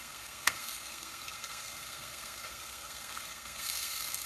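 Ackee and saltfish sizzling gently in oil in a frying pan as it cooks down, a steady hiss that grows a little louder around four seconds in. One sharp tap less than a second in.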